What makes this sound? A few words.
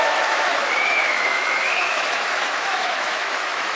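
audience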